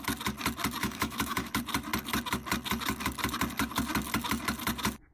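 Miniature hand-cranked Massey power hammer striking a thin steel rod in rapid, even blows, about seven a second, until it stops abruptly near the end.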